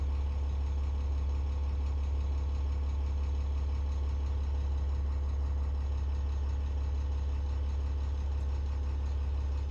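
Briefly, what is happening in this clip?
2008 Maxxforce DT466 inline-six turbo diesel idling steadily at about 700 rpm, heard from inside the truck's cab.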